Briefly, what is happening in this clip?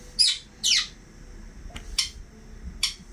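A bird chirping: about eight short, sharp, high chirps, several coming in quick pairs.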